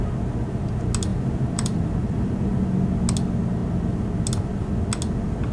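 Computer mouse clicking about five times, quiet single clicks spaced unevenly across a few seconds, over a faint low room hum.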